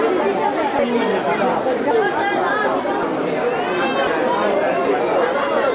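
Overlapping chatter of several men talking at once, a steady hubbub of conversation with no one voice standing out.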